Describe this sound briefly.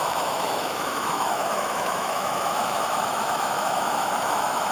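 Flash-flood water pouring over an earth bank as a muddy waterfall and churning in the pool below: a steady rush of falling water.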